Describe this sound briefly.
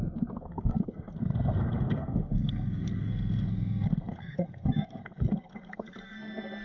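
Scuba diver breathing through a regulator underwater.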